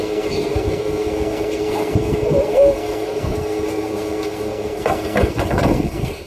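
Petrol pump dispenser humming steadily while fuelling, then stopping about five seconds in, followed by a few clunks as the fuel nozzle is handled and put back.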